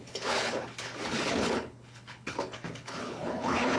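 Hard plastic Milwaukee Packout toolbox being handled on a workbench: a rubbing, scraping stretch of about a second and a half, then louder scraping and a low bump near the end as the box is lifted and tipped up on its side.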